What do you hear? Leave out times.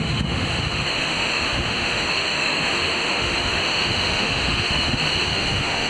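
Steady rush of flowing water on a water coaster slide, a loud continuous noise with no distinct events.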